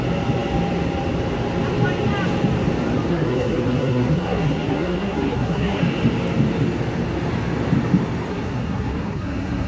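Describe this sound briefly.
EMU900 electric multiple unit commuter train running out of an underground station platform: a steady rumble of wheels on rail with a few steady motor tones over it.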